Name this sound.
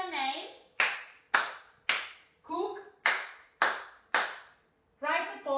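hand clapping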